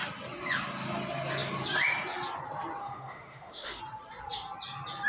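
Black-capped lory giving short calls, the two loudest about one and a half seconds in and again near the end, each rising quickly and then holding briefly.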